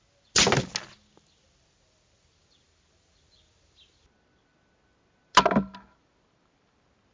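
Two sharp air-gun shots about five seconds apart, each with the pellet smacking into a full aluminium beer can, dying away within about half a second.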